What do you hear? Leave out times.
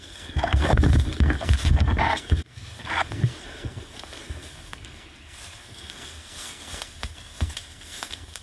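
Walking through dense dry scrub: footsteps on leaf litter, twigs snapping, and branches scraping and brushing past.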